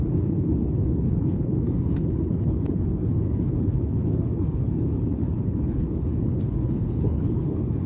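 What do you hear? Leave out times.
Steady low rumble of a jet airliner's cabin noise in flight, the engines and rushing air heard from inside the cabin.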